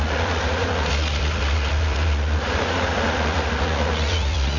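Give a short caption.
Diesel engine of a Logset 8H forestry harvester running steadily, with its hydraulics at work while the boom and harvester head handle a log. Its pitch and load shift slightly a few times.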